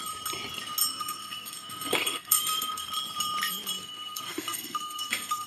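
A herd of Honamlı goats milling and jostling in a pen, with hooves shuffling, scattered knocks and clanks, and bell clinks.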